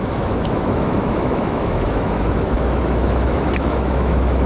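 Steady rushing of a fast-flowing river, with a low wind rumble on the microphone joining about one and a half seconds in. Two brief faint ticks are heard.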